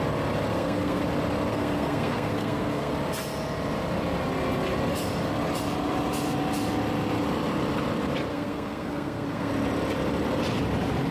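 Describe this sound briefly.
Rail track tamping machine at work: its diesel engine runs steadily with its pitch and level swelling and easing, and short, sharp hisses of released air break in several times.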